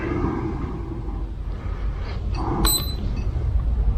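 A rifle trigger being tested with a trigger pull gauge: quiet handling, then a single sharp click with a brief high ring about three seconds in.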